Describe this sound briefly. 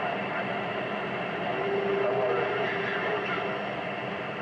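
CB radio speaker on channel 19, receiving long-distance skip: garbled, unintelligible distant voices buried in static and steady heterodyne whistles.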